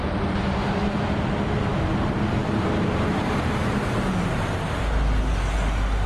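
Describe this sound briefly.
City street traffic noise.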